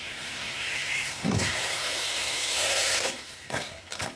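Traxxas Slash 4x4 RC truck's electric motor whining as it speeds up, then a hard thud about one and a half seconds in as it hits the ground. The whine runs on until a second knock near three seconds, after which the motor goes quiet and a few light clatters follow: a hard landing that knocks the battery out.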